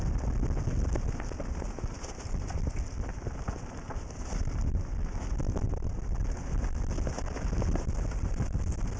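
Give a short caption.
Loud wind buffeting on a helmet-mounted camera while riding a mountain bike fast down a rough dirt trail, with a deep rumble and many small rattles and clicks from the bike and helmet over the bumps.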